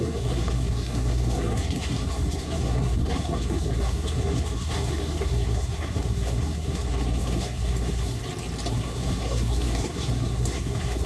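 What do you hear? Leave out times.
Steady rushing noise of a pot of potatoes and cauliflower (aloo gobi) cooking on a gas stove, with a low rumble throughout.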